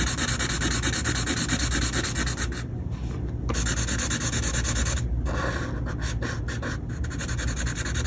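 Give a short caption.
Sharpie permanent marker shading on paper in quick back-and-forth strokes, a continuous rubbing of the felt tip on the page. It breaks off briefly now and then as the tip lifts.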